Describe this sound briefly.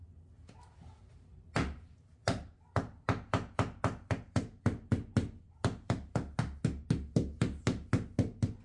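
White rubber mallet tapping a newly laid wood floor plank down into its adhesive.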